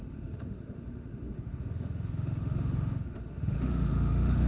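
Motorcycle engine running at low speed while easing over a speed breaker. Its pulsing note swells a little, dips briefly about three and a half seconds in, then comes back louder as the bike picks up speed.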